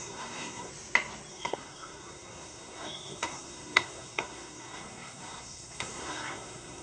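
Steel spatula stirring a simmering tomato masala in a pan over a steady sizzle, with several sharp clicks as it knocks against the pan.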